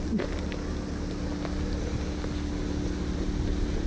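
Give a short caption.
Wind rumbling on the microphone over a steady low hum.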